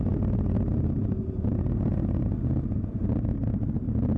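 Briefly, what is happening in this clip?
Triumph Scrambler 1200 XC's parallel-twin engine, heard from the rider's seat.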